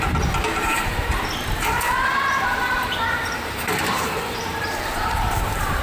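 Handling noise from an aluminium window frame and its glass pane: two sharp clicks, about one and a half and three and a half seconds in, over a low rumble, with a brief squeak after the first click.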